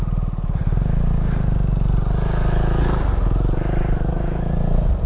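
Single-cylinder engine of a KTM 390 Adventure motorcycle running at low revs, a steady throb of firing pulses close to the microphone.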